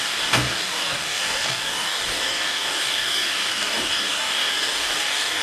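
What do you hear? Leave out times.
iRobot Roomba 880 robot vacuum running: a steady whir of its suction motor and brushes with a faint high whine.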